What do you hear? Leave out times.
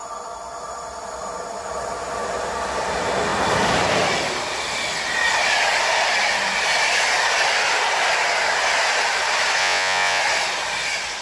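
Passenger express hauled by an EP09 electric locomotive passing through a station.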